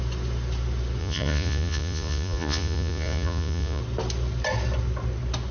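A metal fork clicking and tapping against a nonstick frying pan and plate as cooked bacon strips are lifted out: half a dozen sharp, separate clicks over a steady low hum.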